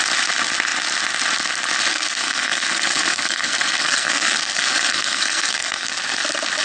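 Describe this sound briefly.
Water boiling hard in a shallow metal pan over a wood fire: a steady, dense bubbling crackle with many small sharp pops.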